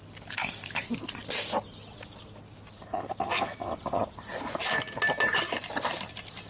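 A pug eating with difficulty, the eating difficulty linked to brachycephalic obstructive airway syndrome (BOAS): a run of irregular clicks and crunching sounds, with busier, noisier stretches in the middle.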